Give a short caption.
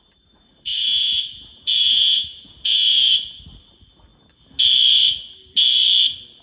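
Notifier fire alarm system's System Sensor SpectrAlert Advance horns sounding the temporal-three evacuation pattern.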